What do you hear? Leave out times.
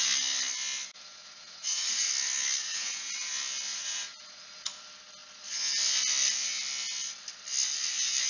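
Skew chisel cutting a wooden spindle spinning on a wood lathe, rounding over the beads with the short point.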